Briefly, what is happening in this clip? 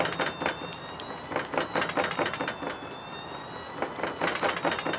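Bosch washing machine's motor whining steadily as it turns the drum, its pitch wavering a little.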